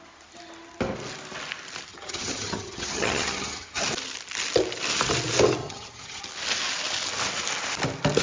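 Plastic wrapping crinkling and crackling in uneven spurts as it is pulled off a new cooking pot and its glass lid.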